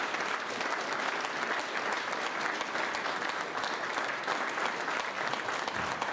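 Audience applauding, many hands clapping steadily; it starts suddenly and stops abruptly near the end.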